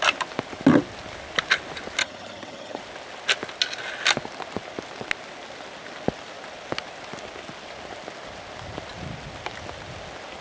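Rain pattering steadily, with sharp metallic clicks and clacks of a Norinco M305 (M14-pattern) rifle's action being worked by hand as a round is chambered. The loudest knock comes about a second in, and a few more follow around four seconds in.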